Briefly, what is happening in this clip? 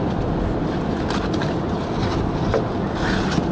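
Steady rushing noise of wind on the microphone and surf, with a few light taps and clicks from handling a fish on a plastic measuring tape.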